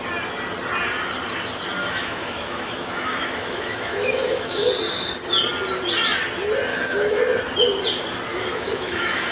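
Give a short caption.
Wild birds calling.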